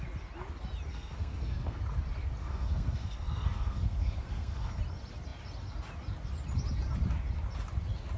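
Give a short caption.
Hoofbeats of a galloping thoroughbred racehorse on a dirt racetrack, growing louder as the horse approaches and passes.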